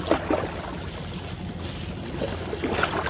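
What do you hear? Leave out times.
Small sea waves washing and splashing against shoreline rocks, rising and falling unevenly.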